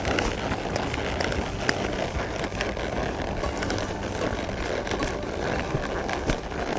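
A horse walking under a rider on a sand arena, its hooves landing softly with faint, irregular ticks over a steady low rumble.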